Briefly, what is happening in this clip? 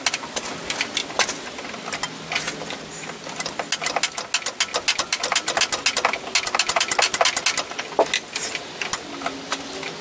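Hand ratchet wrench clicking in quick runs, over and over, with short pauses between runs.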